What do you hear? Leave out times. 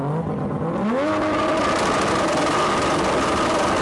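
Mazda RX-7 FD's 20B three-rotor rotary engine revving up and down again and again through a burnout, tires spinning on the wet track.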